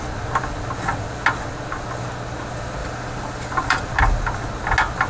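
Stromberg Carlson FR503/504 tube radio's speaker turned up to full volume, giving out a steady hiss and low hum with irregular crackles and clicks and no station tuned in, two louder crackles near the end.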